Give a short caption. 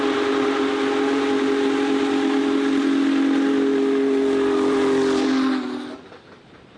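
Union Pacific Big Boy 4014's steam whistle sounding a chord in two long blasts, a short toot and a final long blast, the grade-crossing signal. After it cuts off, the train rumbles on more quietly.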